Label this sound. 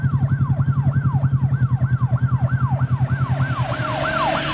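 siren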